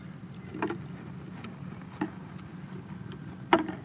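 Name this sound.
clicks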